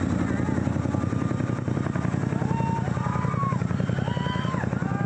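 Indian Air Force Chinook tandem-rotor helicopter flying low and moving away, its rotors making a fast, steady blade thudding. Shouts from the crowd rise above it.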